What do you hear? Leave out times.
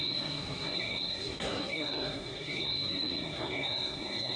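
Small animals chirping in the background.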